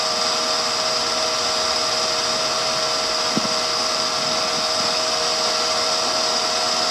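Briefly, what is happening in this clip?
A steady mechanical whir with hiss and several fixed whining tones, like a small motor running without a break.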